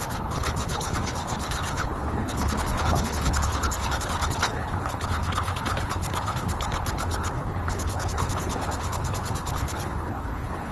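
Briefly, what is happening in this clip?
Hand trigger spray bottle being squeezed over and over, misting cleaner onto a car's radiator and AC condenser, with a steady low hum underneath.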